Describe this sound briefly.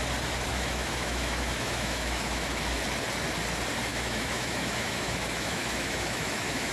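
Shallow stream rushing over a rocky riffle and around stepping stones: a steady hiss of rippling water.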